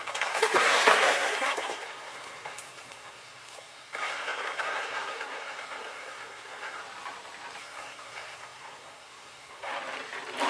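Ice and water poured from a plastic bin into a white container, a rush with rattling ice for about two seconds. About four seconds in, a second, quieter stretch of ice water sloshing and rattling in the container starts suddenly and fades over several seconds.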